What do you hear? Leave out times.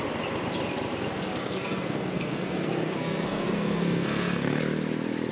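Motorcycle engine running while riding, its pitch shifting up and down a few times.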